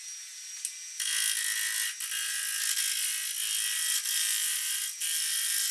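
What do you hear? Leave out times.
Turning tool roughing a spinning disc of dense hardwood on a wood lathe: a hissing, rasping cut broken by many brief gaps as the tool leaves the uneven wood.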